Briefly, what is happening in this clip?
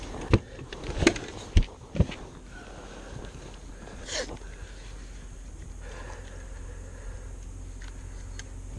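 Handling noise on a bass boat deck.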